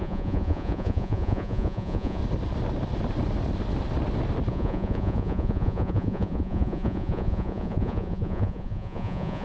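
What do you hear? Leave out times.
Indian Railways sleeper coach heard from inside as the train runs at speed: a steady rumble with the wheels clattering over the rails.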